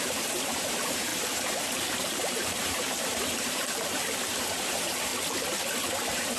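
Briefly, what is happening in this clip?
Shallow mountain stream trickling and running over rocks, a steady even rush.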